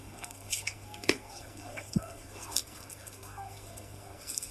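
A few faint, short clicks and taps, spread irregularly, as chili flakes are shaken from a small spice bottle onto a plate, over a quiet room hum.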